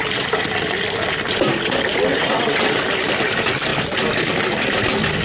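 Tap water pouring steadily into a large aluminium pot of raw chicken drumsticks and splashing over the pieces, with a sharp clack a little under one and a half seconds in.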